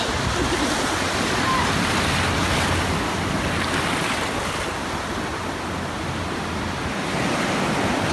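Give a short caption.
Shallow surf washing and breaking around the water's edge, a steady rushing noise.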